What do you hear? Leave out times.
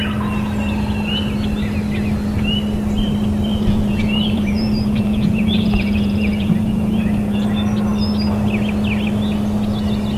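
Wild turkey tom gobbling amid many short songbird chirps, over a steady low hum.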